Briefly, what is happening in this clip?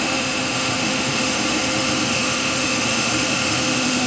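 Chinese mini lathe running steadily with a high-pitched motor whine while a carbide tool, fed by a motor-driven compound slide, turns a long taper on mild steel.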